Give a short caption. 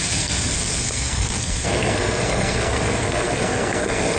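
Hot ghee sizzling steadily in a wok heated for deep-frying at about 360 degrees.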